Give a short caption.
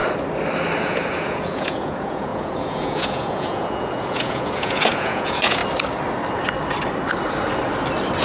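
Young kittens playing on a plastic tub and a wooden post.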